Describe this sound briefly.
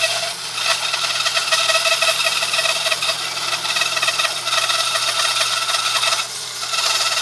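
Benchtop bandsaw running, its blade cutting through a 5/4 PVC trim board. A steady motor hum runs underneath, and the cutting noise drops out briefly a few times as the board is repositioned between cuts.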